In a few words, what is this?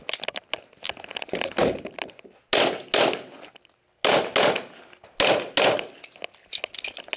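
pistol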